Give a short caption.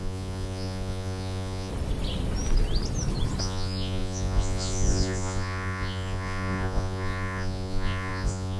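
Wild birds chirping and singing in short phrases.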